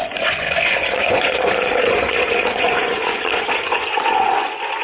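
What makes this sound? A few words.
pouring water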